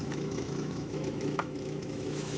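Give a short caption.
Ariens Deluxe snow blower's single-cylinder engine running steadily at a constant speed.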